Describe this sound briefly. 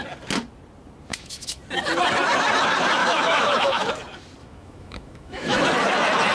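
Sitcom studio audience laughing in three swells.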